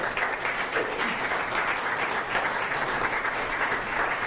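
Audience applauding: many people clapping steadily throughout.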